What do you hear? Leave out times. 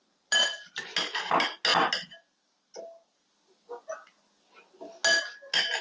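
Metal spoon clinking against a glass bowl while serving salad.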